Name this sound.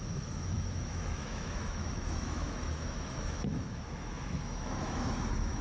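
fireworks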